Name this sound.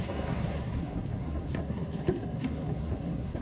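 caster wheel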